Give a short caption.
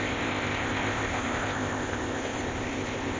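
Engine running steadily, turning a brick-extruding machine through a reduction gearbox and drive shaft; the machine is running empty, its clay used up.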